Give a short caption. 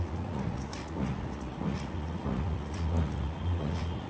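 Scattered light ticks and soft rustling from a tatting shuttle and thread being handled while double stitches are worked, over a low hum.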